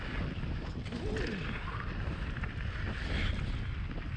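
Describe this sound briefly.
Mountain bike riding down a dirt and rocky trail: continuous wind rumble on the microphone over the tyres rolling and the bike rattling, with scattered sharp clicks and knocks from the rough ground.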